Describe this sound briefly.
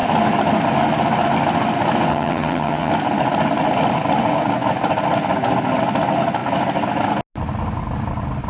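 Twin-turbo big-block Ford V8 of a Fox-body Mustang drag car running hard through a burnout.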